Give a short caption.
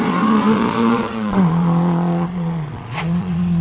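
Peugeot 205 Rallye Group A's four-cylinder engine revving hard while the car is driven through tight turns, its pitch rising and falling again and again, with several sudden drops in pitch.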